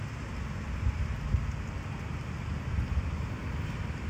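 Wind buffeting the phone's microphone: an uneven low rumble over a faint steady hiss, with one brief low thump about one and a half seconds in.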